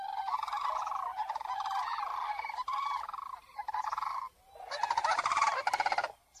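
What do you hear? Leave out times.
A flock of common cranes calling, with many loud calls overlapping.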